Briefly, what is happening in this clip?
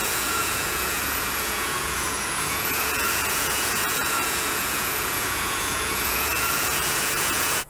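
Mercedes-Benz GLC F-CELL fuel cell system running on a test bench.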